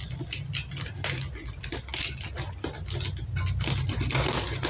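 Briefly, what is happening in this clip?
Utility knife cutting through packing tape and plastic wrap on a cardboard box, with the plastic crinkling and tearing. The sound comes as irregular crackles and sharp clicks, with short pauses between cuts.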